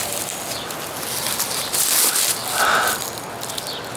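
Footsteps and rustling in dry leaves and grass as a person moves and crouches, loudest about two seconds in, with a faint short tone a moment later.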